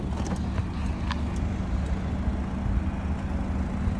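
Power liftgate of a Chevrolet Equinox opening under its own motor: a steady low motor hum with a faint click about a second in.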